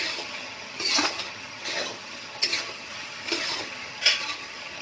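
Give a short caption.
Metal spatula stirring and scraping a spiced masala frying on high flame in a large aluminium kadhai. A steady sizzle runs underneath.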